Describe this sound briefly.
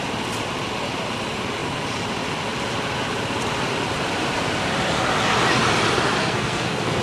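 Steady outdoor road-traffic background, with passing vehicles swelling and fading several times.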